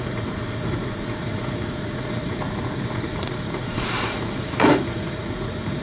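Melted butter poured from a small ceramic ramekin into a nonstick pan: a brief soft splash about three and a half seconds in, then one sharp knock about a second later.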